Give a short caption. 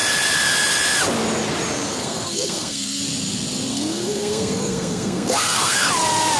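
FPV quadcopter's brushless motors whining over propeller noise, the pitch following the throttle.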